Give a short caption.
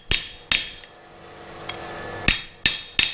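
Hand hammer striking red-hot flat bar iron on an anvil in bursts of several quick blows, each with a bright metallic ring. The hot iron is being forged into shape. A low steady hum fills the pauses between the bursts.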